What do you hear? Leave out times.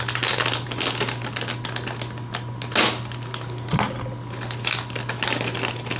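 Irregular plastic clicks and taps from hands handling a small RC transmitter and its parts.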